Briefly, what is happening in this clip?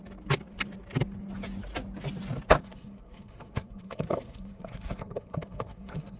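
Parts of a cassette mini stereo being handled and taken apart: scattered light clicks and knocks of plastic and metal.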